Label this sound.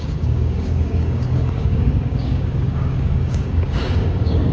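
squirrel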